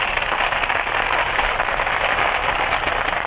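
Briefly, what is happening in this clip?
Dense, steady crackling with many small pops: fireworks and firecrackers going off in a burning fireworks stand.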